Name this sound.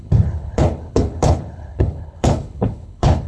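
knocking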